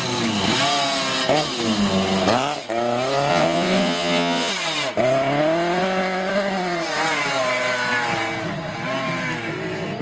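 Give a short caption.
Lancia 037 rally cars passing one after another, each supercharged four-cylinder engine revving hard. The pitch climbs, drops and climbs again over and over through gear changes and lifts.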